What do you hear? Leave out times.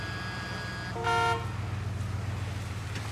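Ford Excursion SUV engine running.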